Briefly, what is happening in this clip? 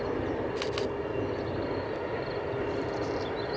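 Distant intercity train rumbling across a long railway viaduct.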